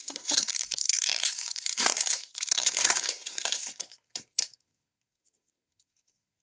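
Shiny foil wrapper of a 2020 Bowman trading-card pack crinkling as it is opened by hand, stopping about four and a half seconds in.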